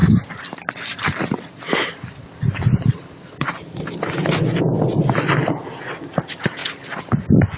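Footsteps crunching in fresh snow, a string of short crisp crunches with a denser rustling stretch about halfway through. A short loud call near the end.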